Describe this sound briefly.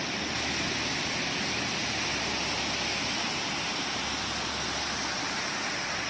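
Steady outdoor background noise, an even hiss over a low rumble.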